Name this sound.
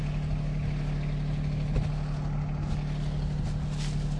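chainsaw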